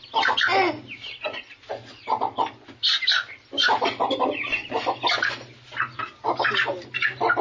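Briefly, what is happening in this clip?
Aseel chicken clucking and squawking over and over in short, rapid calls, as a bird held in someone's arms does.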